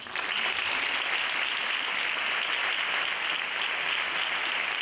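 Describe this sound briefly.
Theatre audience applauding.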